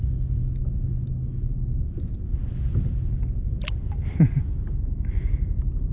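Steady low rumble of wind on the microphone, with a sharp click about three and a half seconds in and a short falling squeak just after it as the caught fish is handled.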